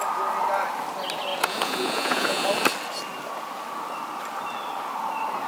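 Distant voices of reenactors calling out across the field, with two sharp cracks about a second apart near the middle.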